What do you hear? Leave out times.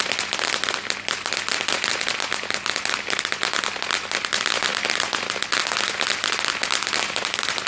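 Weco Color Engine firework fountain: a faint hiss of the spraying fountain.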